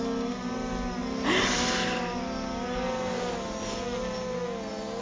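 Phantom 4 Pro quadcopter's propellers buzzing as it climbs with a soda can slung beneath it, several tones wavering up and down in pitch. A brief rush of noise about one and a half seconds in.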